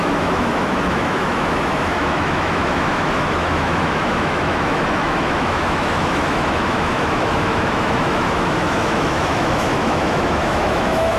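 A 1950s ex-Vestische tram running past on street track: a steady, loud rushing noise of wheels and running gear, with no clear rhythm.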